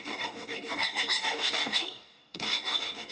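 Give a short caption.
A metal file rasping across the face of a brass drain nipple in quick back-and-forth strokes.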